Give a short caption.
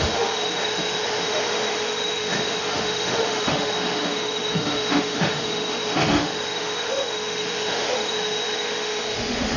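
Numatic Henry canister vacuum cleaner running steadily on a hard floor, with a high steady whine over its rushing air. A few sharp knocks sound now and then.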